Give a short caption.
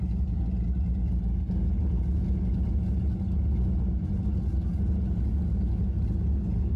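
LS1 V8 engine running loud and close.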